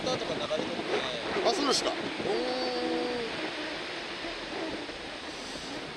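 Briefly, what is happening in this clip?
Steady rush of wind and breaking surf on an open, windy shoreline, with wind noise on the microphone.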